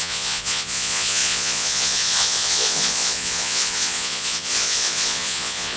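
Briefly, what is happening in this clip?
Water jet from a pistol-grip hose nozzle hissing steadily as it washes concrete residue off the mixer's steel auger screw.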